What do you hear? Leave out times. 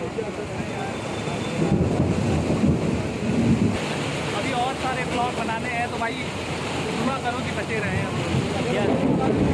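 Heavy rain pouring during a thunderstorm, with deep rumbles of thunder swelling up a few times.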